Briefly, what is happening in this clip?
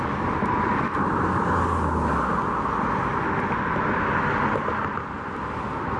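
Road traffic passing steadily.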